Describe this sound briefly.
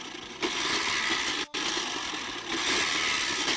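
Old manual push reel mower rolling over dry grass, its spinning reel blades whirring and clattering.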